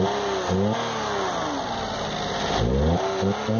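Daihatsu Mira's three-cylinder engine revved by hand at the throttle body: quick blips of revs that rise sharply and drop back to idle. There are two groups, one just after the start and one about two and a half seconds in, each with a smaller blip or two after the main one.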